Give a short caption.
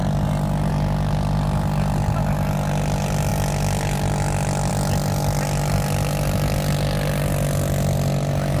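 Snowmobile engine running at a steady, unchanging pitch while towing a loaded inflatable boat uphill over snow.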